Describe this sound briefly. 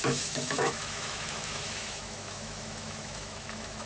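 Garlic frying and sizzling in butter in a pan, stirred with a wooden spatula that clicks and scrapes against the pan. The sizzle shifts abruptly in level several times.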